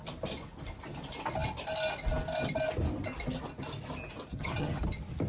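A farm animal's call, one wavering cry lasting about a second, heard about one and a half seconds in, among shuffling, knocks and light clinks.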